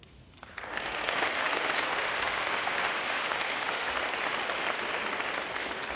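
Audience of children and adults applauding, starting about a second in and beginning to fade near the end.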